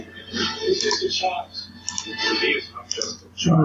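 Computer mouse clicks, a few short sharp ones spaced about a second apart, some in quick pairs of press and release, over a faint background murmur.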